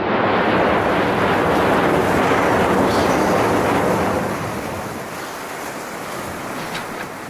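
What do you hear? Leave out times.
Sea surf.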